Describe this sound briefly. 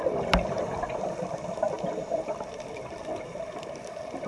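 Underwater ambience of scuba breathing.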